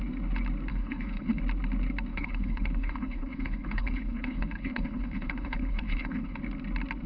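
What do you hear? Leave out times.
Walking on a gravel trail with a handheld camera: a steady rumble of handling and wind noise over a constant low hum, with many small crunches and clicks from footsteps on the gravel.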